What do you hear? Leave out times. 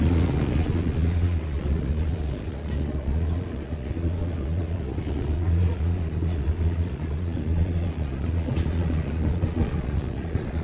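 Freight train of covered hopper cars rolling past close by: a steady rumble of steel wheels on rail with clickety-clack as the wheels pass over the rail joints.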